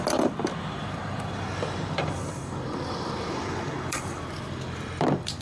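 Hands working wire loom and a zip tie on a car's engine-bay wiring. There are a few short clicks and rustles, the loudest right at the start and again about four and a half seconds in, over a low steady hum.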